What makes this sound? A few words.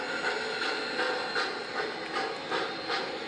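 model train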